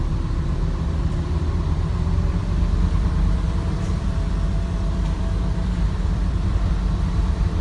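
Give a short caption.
Scania N230UD double-decker bus's diesel engine heard from on board.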